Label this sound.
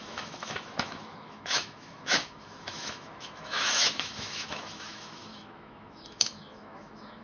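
knife cutting paper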